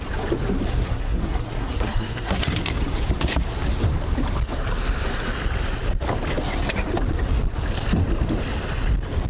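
Wind buffeting the microphone on an open boat: a loud, steady rumble of wind noise, with occasional knocks and clicks.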